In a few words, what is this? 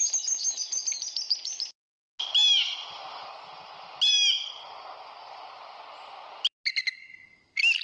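birds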